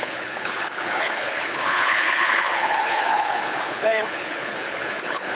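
Fencing hall ambience of distant voices and scattered metallic clinks. About five seconds in, an electric fencing scoring machine starts a steady high beep, signalling a registered touch.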